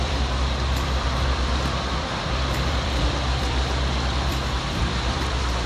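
Speedboat engine running steadily under way, a constant low drone with water rushing past the hull.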